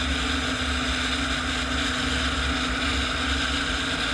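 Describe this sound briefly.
Klimov TV3-117 helicopter turboshaft engine in a modified tractor puller, running steadily at idle with the puller standing still: a steady turbine whine over a loud hiss.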